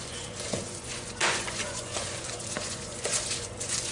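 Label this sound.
kitchen utensils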